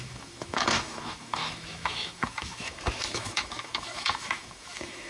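Cardstock and a paper trimmer being handled and set in place: scattered light clicks and taps with faint paper rustle, one sharp click about half a second in.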